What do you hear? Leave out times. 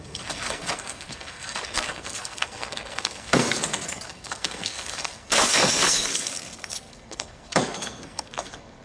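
Car windshield glass being smashed over and over.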